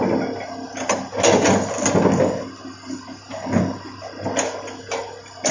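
Hitachi hydraulic excavator's diesel engine running steadily, with irregular clanks and knocks and short scraping noises from the moving arm and bucket.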